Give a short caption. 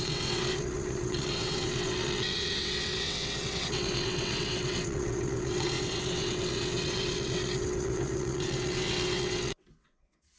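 Scattered clicks and metallic rattles as a four-jaw chuck is closed on a wooden blank.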